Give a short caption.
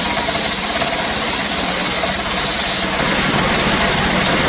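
Stationary single-cylinder diesel engine running steadily, belt-driving a homemade circular saw.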